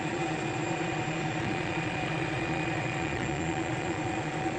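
Creality CR-10 S5 3D printer running as it lays down the first layer of a bed-levelling test square: a steady hum with several held tones from its stepper motors and cooling fans.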